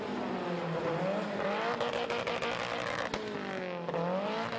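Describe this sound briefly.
A small hatchback's engine is driven hard through a timed cone course.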